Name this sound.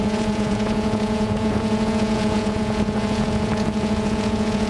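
drone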